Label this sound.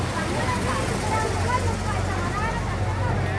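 garbage truck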